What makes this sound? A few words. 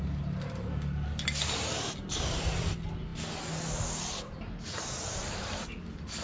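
spray paint can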